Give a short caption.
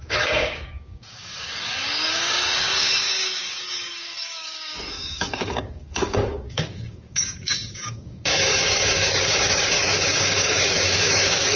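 Clicks, knocks and scraping of a steel Tonka toy wrecker being taken apart by hand.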